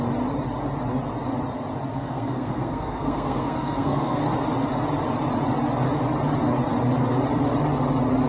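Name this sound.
flies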